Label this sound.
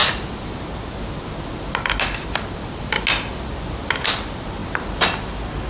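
nail gun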